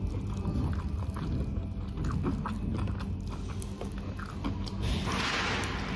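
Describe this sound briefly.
Close-miked eating: steady chewing and crunching of crunchy food.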